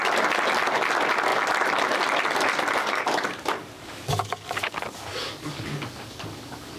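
Audience applauding, dying away about three and a half seconds in, then a few scattered claps.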